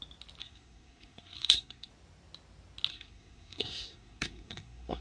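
Empty glass-bottle pulse jet fuelled with alcohol, lit at the hole in its cap: a string of irregular sharp pops and crackles as the vapour ignites and sputters, with no steady rhythm. The sharpest knock comes about four and a half seconds in.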